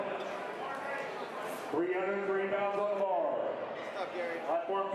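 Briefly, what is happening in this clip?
A man's voice over a PA microphone, announcing in three long, drawn-out phrases, with the chatter of a crowd underneath.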